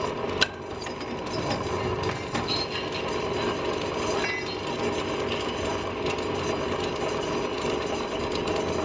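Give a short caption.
Bench drill press running, its twist bit cutting into a steel plate, with a steady machine hum.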